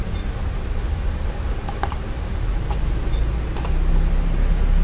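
About four scattered clicks of a computer mouse and keyboard, over a steady low hum.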